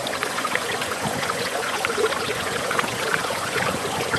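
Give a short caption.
Water flowing and splashing over a small waterfall: a steady, even rush with constant fine splashing.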